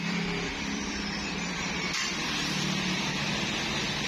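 Road traffic, with small motor scooter engines running past on the street. A single sharp click about two seconds in.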